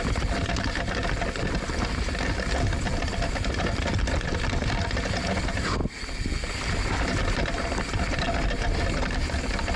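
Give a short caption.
Mountain bike descending a rocky, rooty dirt trail: continuous rattling and clattering of the bike as the tyres roll over rock and dirt, with rushing noise.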